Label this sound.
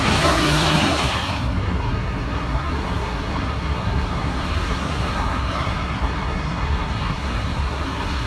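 bus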